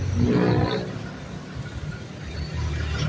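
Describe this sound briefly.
Road traffic passing close.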